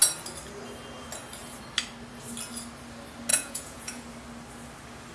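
Spoon stirring a chunky mix of boiled chickpeas, potato, onion and tomato in a glass bowl, clinking sharply against the glass about six times, two together at the start and a few more about one and a half and three and a half seconds in, each clink ringing briefly.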